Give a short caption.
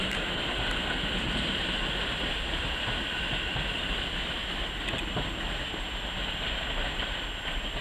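Passenger coaches running past on the track.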